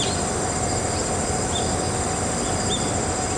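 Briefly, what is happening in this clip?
Crickets chirping steadily at a high pitch.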